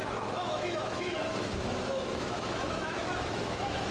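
Crowd of spectators shouting and talking over one another, a steady din of many overlapping voices with no single speaker standing out.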